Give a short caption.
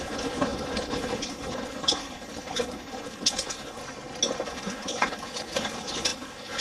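Road noise inside a vehicle's cabin on a rough dirt road: the engine running steadily, with scattered sharp clicks and knocks as the body rattles over the bumps.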